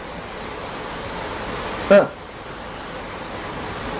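Steady rush of flowing water, an even hiss-like noise, with a single short syllable from a man's voice about halfway through.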